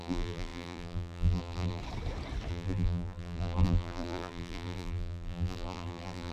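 Wind buffeting the microphone over sea noise on a boat, with irregular low gusts and thumps.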